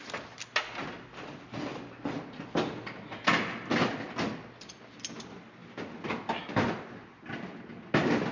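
Cleco fasteners being set with Cleco pliers into pre-drilled holes in aluminum sheet-metal kit-aircraft parts: an irregular string of sharp metallic clicks, clacks and knocks, with the thin panels rattling.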